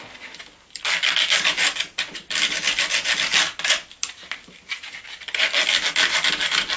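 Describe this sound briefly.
Rusty battery-charger clamp contacts being scrubbed clean by hand, in two bouts of quick scraping strokes, to get rid of the rust that stops them making contact.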